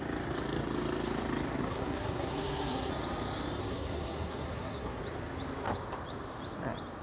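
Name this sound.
car trunk latch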